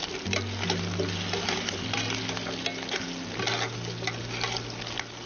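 Food sizzling as it fries in a pan, stirred with a utensil that clicks and scrapes against the metal at irregular moments.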